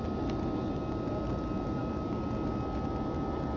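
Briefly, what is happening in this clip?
Steady jet engine and airflow noise heard inside an Airbus A320-family airliner cabin in flight: a constant deep rush with a couple of thin, steady whining tones riding on it.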